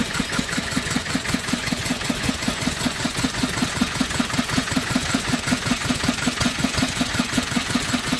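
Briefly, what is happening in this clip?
Kubota Universe KND5 single-cylinder diesel engine of a 1950s Kubota rotary tiller, idling steadily with an even, rapid exhaust beat.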